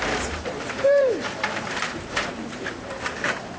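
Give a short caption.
Clattering of a Stiga rod table hockey game in play: rapid clicks and knocks of the rods, plastic players and puck.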